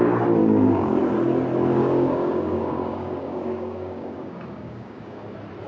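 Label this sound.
vehicle engine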